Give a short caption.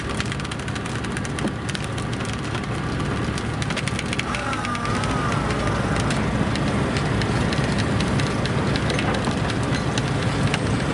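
Diesel engines of heavy machinery (excavators and recovery trucks) running steadily, a dense low rumble.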